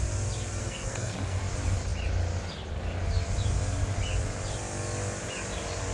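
A steady low hum with a small bird chirping in short calls about once a second.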